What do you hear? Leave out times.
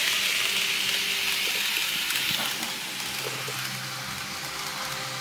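KATO N gauge Yokosuka-line model train running on its track.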